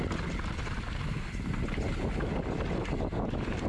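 YT Tues downhill mountain bike riding fast down a dirt forest trail: wind rushing over the camera microphone, tyres on dirt, and quick rattles and knocks of chain and frame over bumps.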